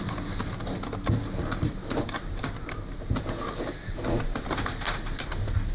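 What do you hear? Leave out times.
Laptop keyboard being typed on: soft, irregular key clicks, a couple of them sharper.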